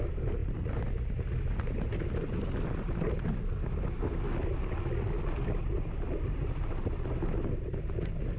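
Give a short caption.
Mountain bike descending a rough dirt forest trail, heard from a camera mounted on the bike: constant loud wind buffeting on the microphone over tyre rumble, with frequent rattles and knocks as the bike crosses roots and stones.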